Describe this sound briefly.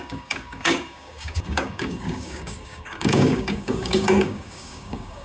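A VHS cassette pushed into a Grundig GVP 500 video cassette player and drawn in by its loading mechanism.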